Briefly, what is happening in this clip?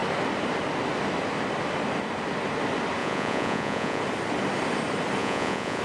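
Senseki Line electric commuter train running steadily on the rails, a continuous rumble of wheels and track noise with faint whines.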